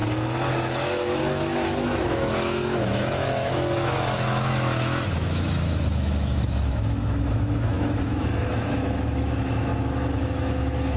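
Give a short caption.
Dirt-track race cars with GM 602 crate small-block V8 engines running hot laps. The engine notes rise and fall over and over as the cars accelerate and lift around the track.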